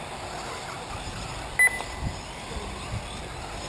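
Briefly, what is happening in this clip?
Electric 1/8-scale RC off-road buggies running on a dirt track, a steady noisy wash with wind on the microphone.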